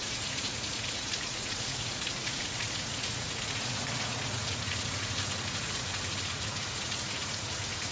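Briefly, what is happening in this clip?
Heavy rain falling steadily, a dense even hiss that holds at the same level throughout.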